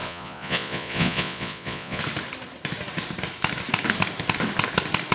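Several paintball markers firing at once: a dense, irregular stream of sharp pops, several a second.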